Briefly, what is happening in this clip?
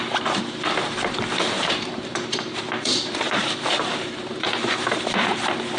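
Snap fasteners on camper tent fabric being pressed shut by hand, irregular sharp clicks one after another amid rustling of heavy canvas, over a steady low hum.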